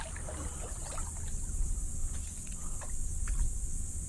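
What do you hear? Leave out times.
Kayak being paddled through shallow water: irregular paddle splashes and drips, with hollow knocks of the paddle and gear against the plastic hull. A steady high insect buzz runs underneath.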